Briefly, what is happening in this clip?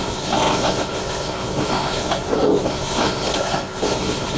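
Irregular rustling and light clicks and knocks of unboxing packaging being handled: cables in plastic bags and items in a cardboard box.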